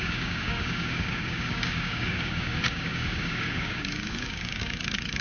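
Porsche 908's air-cooled three-litre flat-eight race engine idling steadily.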